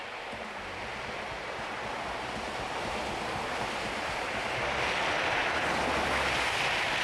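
A four-wheel drive approaching and driving through a puddle on a dirt track: engine rumble and the rushing splash of tyres through water, growing steadily louder and loudest from about four and a half seconds in.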